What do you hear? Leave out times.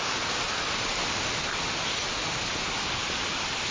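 Mountain stream rushing.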